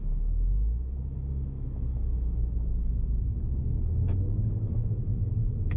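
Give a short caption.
Alfa Romeo Giulietta 1.75 TBi's turbocharged four-cylinder petrol engine heard from inside the cabin while accelerating through a manual gearbox. The engine note climbs in pitch, drops back at each gear change and climbs again, over steady tyre and road noise.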